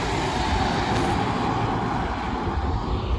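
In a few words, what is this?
passing vehicle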